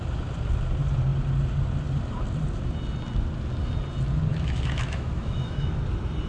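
Steady low outdoor rumble, with a short burst of rustling and clicks about four and a half seconds in.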